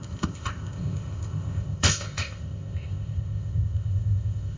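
Metal fork clicking against a ceramic plate: a few light clicks early on, then a sharper click about two seconds in with another just after, over a steady low hum.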